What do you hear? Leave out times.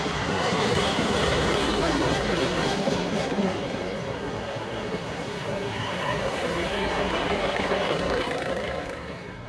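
Two Network Rail Class 57 diesel locomotives with the yellow Snow Train pass at speed, engines running and wheels rumbling on the rails.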